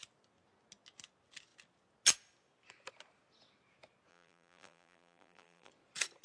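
A pistol and its leather holster being handled: scattered small metallic clicks and ticks. A sharp click comes about two seconds in, and two more come close together near the end.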